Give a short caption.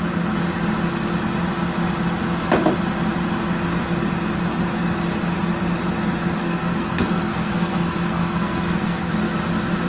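Steady hum and hiss of a kitchen cooker-hood extractor fan running, with a few faint ticks scattered through it.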